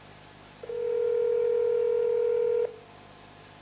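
North American telephone ringback tone heard through a smartphone's speakerphone: one steady two-second ring about a second in, the sign that the dialed line is ringing at the other end.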